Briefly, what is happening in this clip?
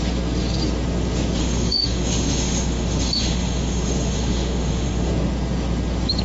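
Marker squeaking faintly on a whiteboard as circles and lines are drawn: about six short, high squeaks spread through, over a steady low hum.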